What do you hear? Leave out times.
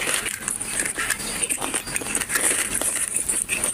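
Close-miked eating by hand: chewing mouthfuls of rice and curry, with fingers squishing and mixing rice and curry on the plate, heard as a continual run of small clicks and crackles.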